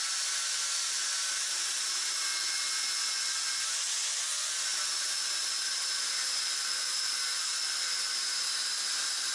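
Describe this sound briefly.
Angle grinder running under load as it cuts excess metal off a Ural motorcycle cylinder.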